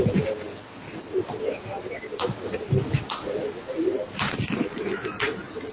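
A handful of faint, sharp clicks at irregular intervals over a quiet background, two of them in quick succession about four and a half seconds in.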